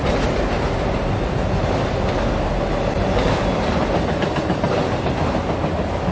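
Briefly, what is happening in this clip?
A long freight train of autorack cars rolling past at speed: a steady rumble of steel wheels on the rails, with light clicking as the wheels pass over rail joints.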